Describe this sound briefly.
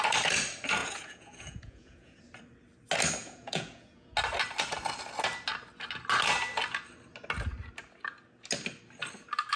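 Hard plastic toy pieces being handled, clicked together and knocked on a hard countertop: a dense run of small clicks and rattles in clusters.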